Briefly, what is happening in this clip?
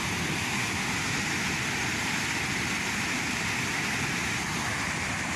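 Glacier-fed mountain river rushing over boulders.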